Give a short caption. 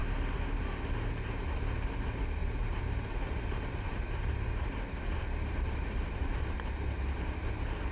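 Triple-diesel jet boat running steadily under way: a continuous low engine drone with the rush of water around the hull.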